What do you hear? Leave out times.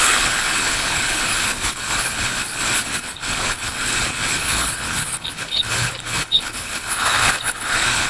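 Ultrasonic dental scaler working tartar off the teeth: a steady high-pitched whine with uneven buzzing and scraping as the vibrating tip moves over the tooth surface.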